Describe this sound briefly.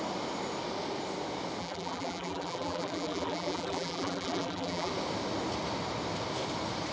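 South Western Railway Desiro electric multiple unit running past at close range: the steady noise of its wheels on the rails, holding level as the carriages go by.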